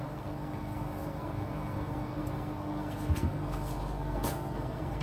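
Washing machine running with a steady hum and low rumble, with a couple of light knocks in the second half.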